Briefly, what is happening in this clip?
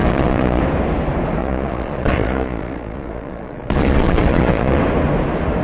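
Daytime fireworks display: shells bursting with sharp bangs, each fading away in a long echoing rumble.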